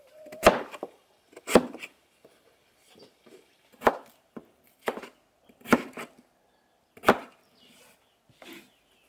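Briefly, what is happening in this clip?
A crinkle-cut knife chopping peeled potatoes on a wooden cutting board.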